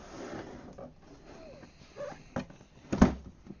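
Hands working at a cardboard box, trying to get it open, with rustling and scattered clicks and one loud thump about three seconds in.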